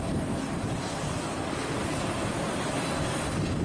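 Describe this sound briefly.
Steady aircraft engine noise on an airport apron: a continuous drone with a thin high tone running through it.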